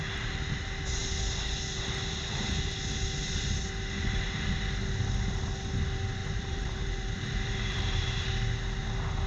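Steady jet engine and cockpit air noise heard inside an F/A-18 two-seater's cockpit as it rolls along the runway after landing. It is an even roar with a few fixed steady whines running through it.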